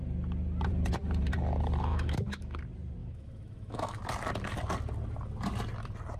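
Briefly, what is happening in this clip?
A car tyre rolling slowly over a series of small objects, crushing them with sharp cracks, crunches and scraping over a steady low engine hum. The crushing comes in several separate passages rather than as one event.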